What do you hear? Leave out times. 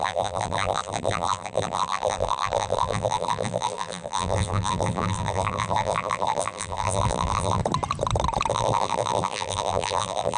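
Close-miked ASMR mouth sounds: dense, rapid wet clicks and smacks of lips and tongue right against a foam-covered microphone.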